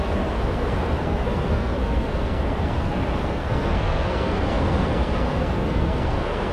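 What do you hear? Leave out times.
Steady rushing of a large cruise ship's churning, foaming stern wake, with a low rumble underneath.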